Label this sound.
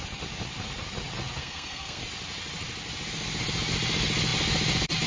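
band saw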